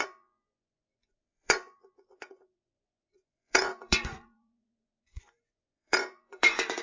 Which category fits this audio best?
Sound effects > Objects / House appliances